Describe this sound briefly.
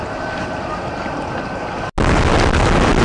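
A steady rumble with a thin steady tone and a few clicks.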